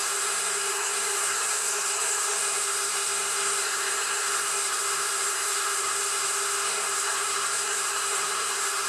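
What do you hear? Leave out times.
GP10050 CNC milling machine's spindle cutting 1.5 mm brass sheet with a small end mill at a 500 mm/min feed: a loud, steady whine with a hiss above it, unchanging throughout.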